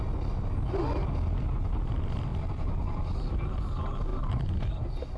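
Steady low rumble of a car's engine and tyres on the road, heard from inside the moving car through a dashcam microphone.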